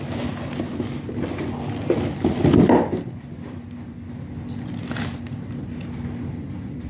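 Plastic bag crinkling and rustling as it is handled, loudest in a short burst about two and a half seconds in.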